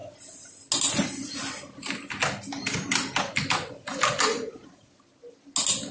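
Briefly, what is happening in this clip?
Typing on a computer keyboard: irregular runs of keystrokes, with a few louder single clicks in between.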